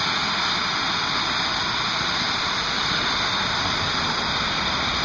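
Hand-held gas torch burning with a steady hiss, its flame heating a steel saw-blade knife blank to red heat, the non-magnetic temperature, before the oil quench.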